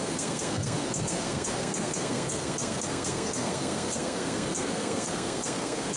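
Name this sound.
songbird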